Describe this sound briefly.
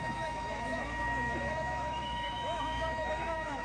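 Crowd voices over idling truck engines.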